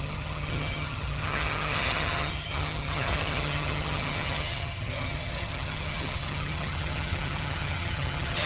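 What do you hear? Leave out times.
Diesel engine of a Crane Carrier Company integrated rear loader garbage truck running at idle and low speed.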